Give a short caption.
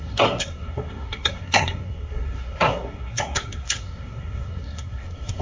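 Irregular sharp metallic clicks and clinks of a socket wrench and extension working a spark plug out of a Ford 289 V8, over a low steady hum.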